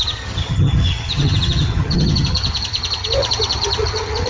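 A small bird singing rapid high trills of many quick chirps, with low rumbles of wind and handling on the microphone, the loudest about a second and two seconds in. A faint wavering hum comes in near the end.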